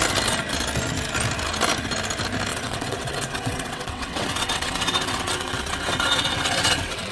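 Handheld electric mixer running steadily, its beaters whipping egg whites and sugar into meringue in a bowl. A few brief knocks sound over it.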